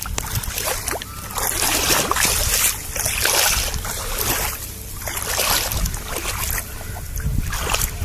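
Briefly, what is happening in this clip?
Irregular splashing and sloshing of muddy water as a pair of bullocks wade and drag a wooden plough through a flooded paddy field.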